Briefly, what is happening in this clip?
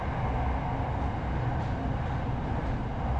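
SRT Red Line electric commuter train running along the line: a steady, even rumble of wheels on rail with a few faint clicks.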